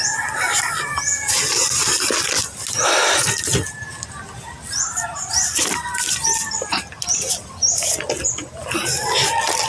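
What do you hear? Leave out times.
Close handling noise as a man picks up and shoulders a wooden pole: scattered knocks and clicks with crunching, rustling bursts.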